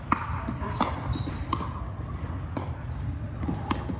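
Plastic pickleball struck back and forth by paddles in a rally: a series of sharp pops, roughly one every half second to a second, ringing in a large gym. Short high squeaks from sneakers on the wooden court fall between the hits.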